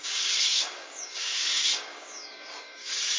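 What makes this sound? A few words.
spray gun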